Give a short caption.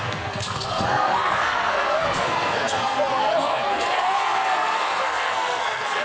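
Basketball game on a hardwood court: sneakers squeaking and a ball bouncing, over shouting and crowd voices in a large hall.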